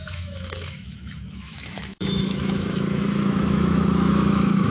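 Steady low engine hum. It breaks off sharply about two seconds in and comes back louder.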